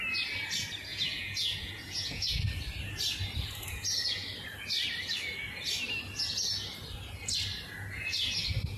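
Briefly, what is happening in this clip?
Small birds' dawn chorus: many short, high chirps and tweets, densely repeated.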